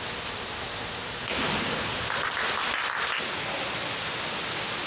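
A diver's entry splash into the pool, a sudden rush of noise that lasts a couple of seconds, with a few hands clapping quickly near its end. Steady pool-hall hiss underneath.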